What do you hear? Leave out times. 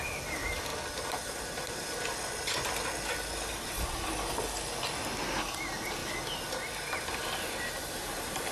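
Metal skewers being set into the notched rack of a charcoal mangal grill: scattered metallic clicks and clinks.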